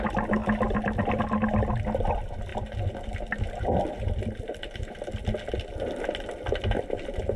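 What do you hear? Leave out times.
Muffled underwater sound of water moving around a camera, with uneven low swishes and thumps.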